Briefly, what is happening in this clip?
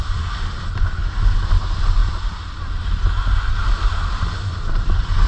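Wind buffeting an action camera's microphone in a steady low rumble while skiing, with the hiss of skis sliding and scraping over snow rising and falling through the turns.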